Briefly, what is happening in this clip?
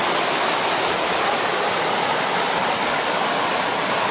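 Mountain stream cascading over smooth rock slabs: a steady rush of white water, unbroken throughout.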